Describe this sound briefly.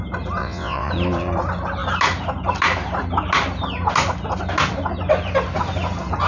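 Chickens and Muscovy ducks feeding.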